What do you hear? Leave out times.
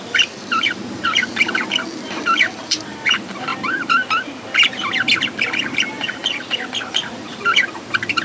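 A group of budgerigars chattering: a steady run of short, quick chirps and warbles, with a few sharp clicks among them.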